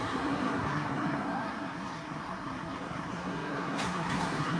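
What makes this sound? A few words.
traffic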